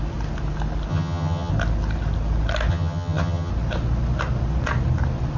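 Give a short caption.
Dogs chewing: faint, irregular crunching clicks, sometimes several close together.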